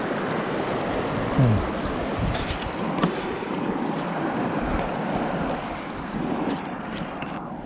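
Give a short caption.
Shallow, rocky stream running steadily.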